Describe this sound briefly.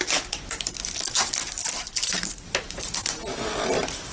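Handling noise: a sharp click.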